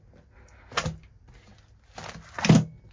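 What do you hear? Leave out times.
Cardboard parcel box being opened by hand: a few separate knocks as the taped lid is worked loose and pulled off.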